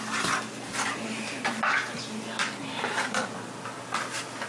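A Havanese puppy playing on a hardwood floor with a cardboard toilet-paper tube: a handful of light, sharp taps and knocks, roughly one a second.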